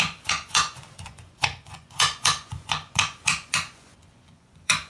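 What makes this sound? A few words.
knife chopping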